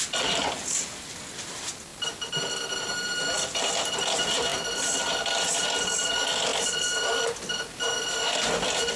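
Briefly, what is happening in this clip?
Axial RC rock crawler's electric motor and geared drivetrain whining in stretches as it is throttled on and off, with the tyres and chassis clicking and knocking over wooden slats.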